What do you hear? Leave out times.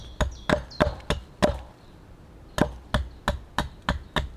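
Hatchet chopping a green wooden stick to a point against a log.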